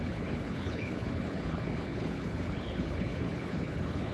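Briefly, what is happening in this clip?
Steady, distant rumble of a Boeing 777 airliner flying high overhead.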